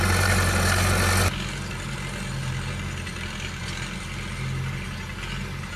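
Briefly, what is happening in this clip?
Zetor 4011 tractor's diesel engine running steadily while it pulls tine harrows across tilled soil.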